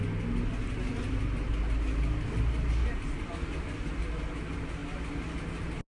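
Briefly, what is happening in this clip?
Inside a NAW trolleybus under way.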